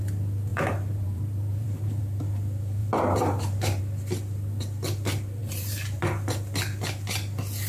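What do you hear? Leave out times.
Wire whisk stirring thick cake batter in a plastic mixing bowl, its wires clicking and scraping against the bowl in irregular strokes, with a few louder knocks. A steady low hum runs underneath.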